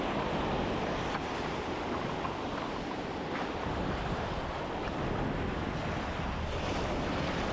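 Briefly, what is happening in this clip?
Surf washing against jetty rocks, with wind blowing across the microphone.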